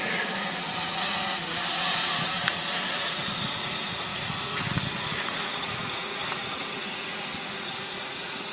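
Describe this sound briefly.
DJI Phantom 4 quadcopter's propellers humming.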